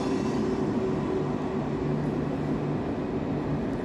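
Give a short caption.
KTX high-speed train pulling in alongside the platform.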